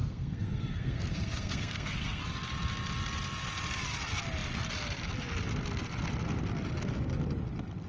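Electric radio-controlled aerobatic model plane rolling out on an asphalt runway after landing, over a steady low rumble. The motor's whine falls, rises again as it is throttled up to taxi, holds, then winds down as the plane stops. The sound drops away sharply near the end.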